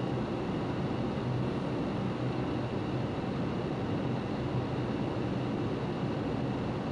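Steady faint hiss of room tone with a low hum, unchanging throughout, with no distinct sounds.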